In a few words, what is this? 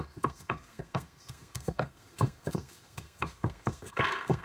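chopping knife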